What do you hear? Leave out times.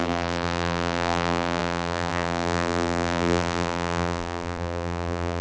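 Ocean surf breaking and washing up a sandy beach, with wind on the microphone.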